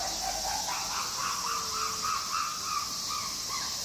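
Steady high buzz of cicadas. Over it comes a rapid run of short hoots, about four or five a second, climbing in pitch and then holding, like the build-up of a chimpanzee pant-hoot.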